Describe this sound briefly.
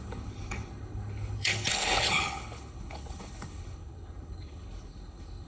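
Small steel tension spring of a car side mirror's adjustment mechanism being stretched and hooked into place inside the plastic housing: a few faint ticks.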